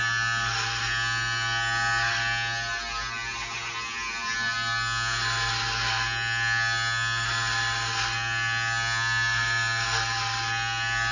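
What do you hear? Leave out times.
Electric hair clippers running with a steady buzz while cutting hair short.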